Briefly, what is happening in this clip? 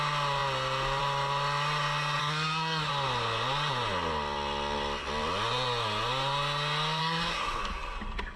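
Stihl two-stroke chainsaw bucking an oak log. The engine revs up and down in several dips.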